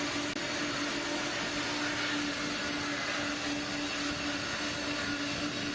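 Twin-engine military tanker jet at takeoff power, lifting off and climbing away: a loud, steady rush of jet noise, with a constant low hum underneath.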